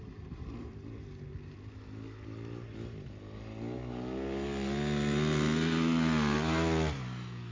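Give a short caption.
Dirt-track motorcycle lapping a shale oval.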